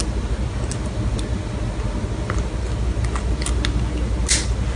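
Light plastic clicks and taps as plastic construction sticks and connectors are handled and pushed together, with one sharper snap near the end.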